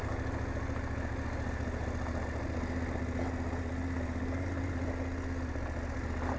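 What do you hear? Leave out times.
Large adventure motorcycle's engine running steadily at low revs, a low drone, as the bike rolls slowly over a wet, rutted gravel road.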